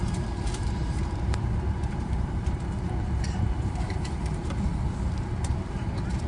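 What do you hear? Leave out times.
Steady, loud low roar of a Boeing 737-8's engines and airflow heard from inside the cabin during the climb-out.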